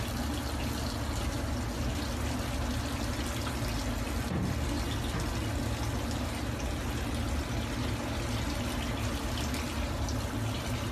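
Saucepan of instant noodles boiling on a gas burner: a steady bubbling hiss, with one sharp knock about four and a half seconds in.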